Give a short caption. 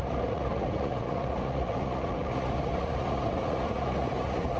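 Steady rush of wind and tyre noise on a bicycle-mounted camera riding at speed, with a constant hum and no change throughout.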